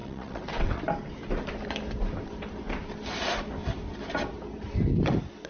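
Kitchen handling noises: scattered light knocks and clicks, likely from plates and a baking tray on a countertop as sandwiches are moved onto a plate, with a heavier low thump about four and a half seconds in.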